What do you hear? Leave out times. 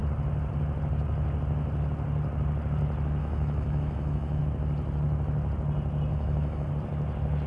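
Steady low engine drone with a deep, even hum, typical of a river cargo ship's diesel engine.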